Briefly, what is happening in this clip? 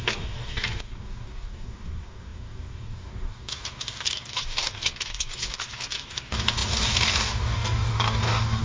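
Engine and road noise inside a Toyota Land Cruiser's cab on the move.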